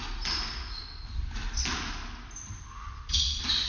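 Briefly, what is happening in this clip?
Squash ball being struck by racquets and hitting the court walls and floor, each sharp crack ringing in the hall, with short high squeaks from court shoes on the wooden floor.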